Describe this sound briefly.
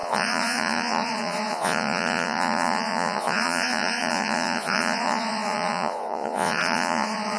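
Large gasoline chainsaw with a long bar cutting into a thick tree trunk.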